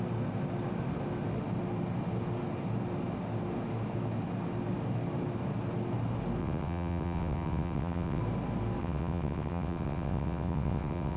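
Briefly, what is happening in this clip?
MTR M-Train electric multiple unit pulling out of the platform and accelerating past.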